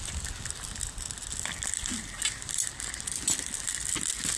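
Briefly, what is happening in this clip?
Slices of Spam sizzling in a small frying pan.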